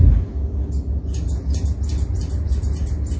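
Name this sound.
scissors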